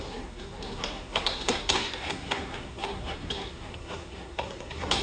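Hand rivet-nut tool being unthreaded from a freshly set rivet nut: a run of small metallic clicks and scrapes, loudest about two seconds in and again near the end.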